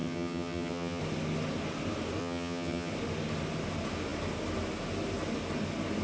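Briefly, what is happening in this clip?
Schindler hydraulic elevator's pump motor running with a steady low hum as the car rises.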